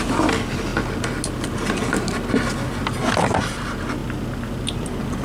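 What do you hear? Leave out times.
Handling noise from swapping 3.5-inch IDE hard drives on a USB-to-IDE/SATA adapter.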